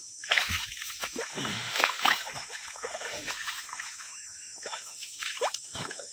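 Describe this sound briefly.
Shallow muddy water splashing and sloshing as fish are caught in a drained pond.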